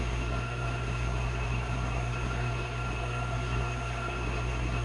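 Steady hum and hiss with a faint high whine, unchanging throughout, with no distinct events.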